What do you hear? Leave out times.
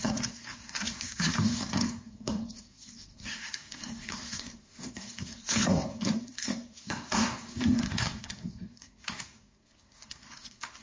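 Gloved hands handling and pulling apart the plastic housing and circuit boards of an old portable TV: rustling, clicks and knocks.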